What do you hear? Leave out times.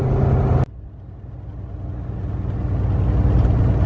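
Semi-truck engine and road noise while driving: a steady drone.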